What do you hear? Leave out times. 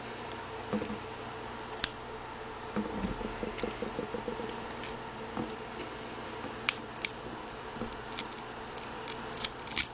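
An old Hynix 128 MB memory module being pried and torn apart by hand: a scatter of sharp clicks and snaps.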